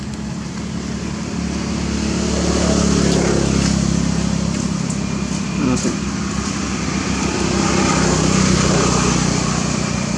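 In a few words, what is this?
vehicle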